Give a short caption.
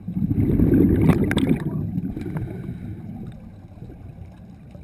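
Scuba diver breathing through a regulator underwater.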